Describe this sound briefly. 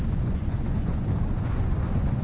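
Heavy wind buffeting on the microphone of a camera mounted on an Ola S1 Pro electric scooter accelerating hard: a loud, steady, deep rumble, with no engine note from the scooter itself.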